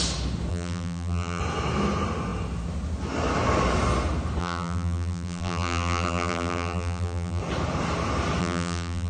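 A man breathing slowly and heavily while holding deep stretches, each inhale or exhale lasting one to two seconds, over a steady low hum.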